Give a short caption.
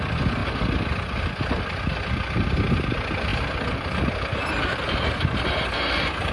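Tractor engine running steadily under load while its rear rotavator tills the weedy soil, a continuous rumble heard from a short distance.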